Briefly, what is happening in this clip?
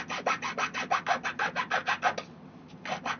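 Half-round jeweler's file rasping across sterling silver wire in fast back-and-forth strokes.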